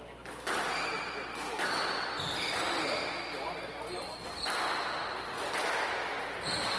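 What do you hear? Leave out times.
A squash rally.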